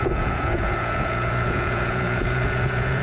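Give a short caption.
MV Agusta Turismo Veloce Lusso's three-cylinder engine running hard on a fast ride.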